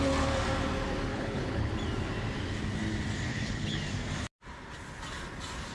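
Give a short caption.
Road traffic going past.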